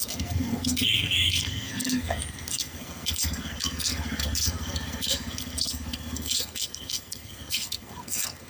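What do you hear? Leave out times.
Street noise.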